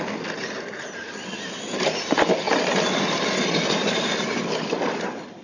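Electric radio-controlled monster trucks running on a dirt track, with a few sharp knocks about two seconds in; the sound falls away near the end.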